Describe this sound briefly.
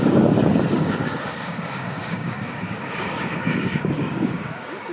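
Radio-controlled model jet flying overhead.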